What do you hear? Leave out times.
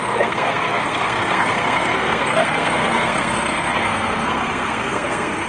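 Fire engine driving past close by.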